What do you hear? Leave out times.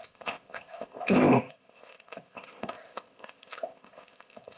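Close-miked eating sounds of a man eating rice and curry by hand: wet chewing and lip smacks with many sharp mouth clicks.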